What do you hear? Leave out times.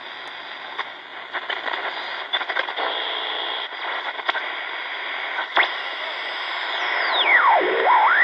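Hitachi Hi-Phonic WH-888R portable radio tuned across the shortwave band: steady static hiss with crackles and fragments of signals.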